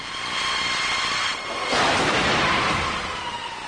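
A 1996–99 Honda Civic in a 40 mph frontal offset crash test: a steady run-up noise with a thin high whine, then about two seconds in a loud burst of crunching metal and breaking parts as the car hits the barrier, followed by a whine that slowly falls in pitch.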